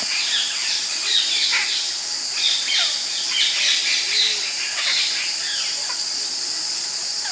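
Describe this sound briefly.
Birds calling.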